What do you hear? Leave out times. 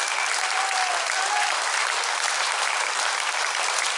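A theatre audience applauding.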